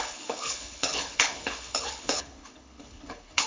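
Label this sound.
frying paste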